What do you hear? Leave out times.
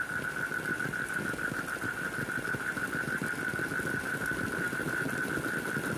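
Steady heavy rain.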